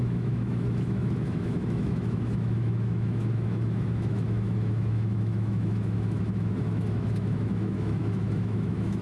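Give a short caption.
Cabin noise inside a Boeing 767-300 as it taxis after landing: a steady low rumble with the hum of the jet engines at taxi power.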